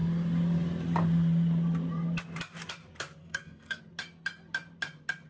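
A steady low hum that stops about two seconds in, then a quick run of sharp metallic taps, about four a second, each with a short ring, like metal being struck lightly over and over.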